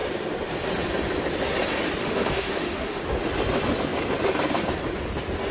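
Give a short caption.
Train cars rolling past on the rails: a steady rumble of steel wheels with repeated clicks over rail joints and a brief high wheel squeal.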